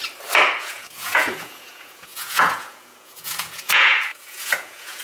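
A chef's knife chopping a head of cauliflower on a wooden cutting board: about five separate chops, irregularly spaced about a second apart.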